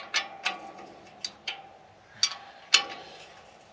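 Sharp metallic clicks and clinks, about eight at uneven intervals, the loudest near the end: a wrench working a nut onto the bolt of a field cultivator's sweep.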